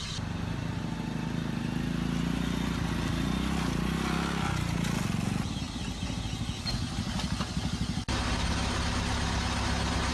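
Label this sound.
car engine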